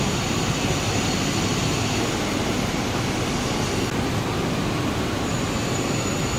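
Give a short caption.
Glass tempering furnace machinery running with a steady, even rushing noise.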